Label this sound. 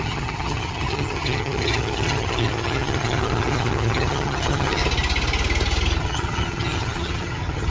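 tractor engine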